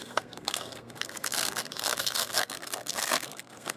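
Foil trading-card pack wrapper being torn open and crumpled by hand, a dense crackling that is loudest in the middle and dies down near the end.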